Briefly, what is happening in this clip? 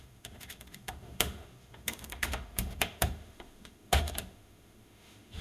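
A thin tool working in a door lock.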